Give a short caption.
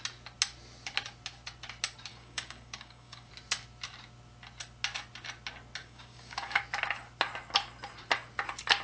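Light metal clicks and taps of a 2.5-inch hole saw being unscrewed and taken off its pin-lock arbor by hand.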